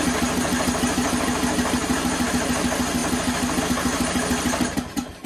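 Craftsman LT1000 riding mower's electric starter cranking the engine in a steady, even rhythm without it firing or catching, then stopping near the end. It is a crank-but-no-start, with fuel reaching the engine.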